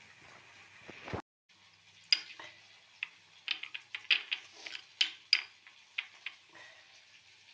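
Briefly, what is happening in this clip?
A steel spoon stirring a wet spice paste on a ceramic plate, scraping and clinking against the plate.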